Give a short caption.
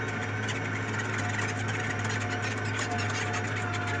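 Tractor engine running steadily under load while pulling a disc harrow through dry soil.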